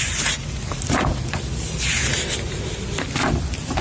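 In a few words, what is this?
plastic sleeves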